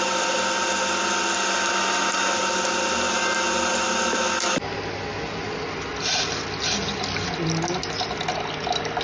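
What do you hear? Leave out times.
Knife chopping an onion on a steel plate: a run of quick sharp clicks over a steady hum.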